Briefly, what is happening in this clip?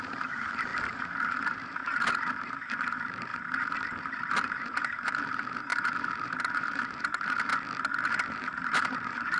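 Bicycle riding on tarmac, heard from a camera mounted by the front wheel: a steady hum from the tyre rolling on the road, with frequent clicks and rattles as the bike goes over bumps.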